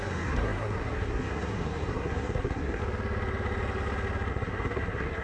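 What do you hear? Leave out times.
An all-terrain vehicle engine running under way.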